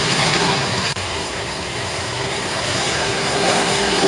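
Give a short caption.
Ridable miniature park train running along its track: a steady rumble and clatter of wheels on the rails, swelling as it nears.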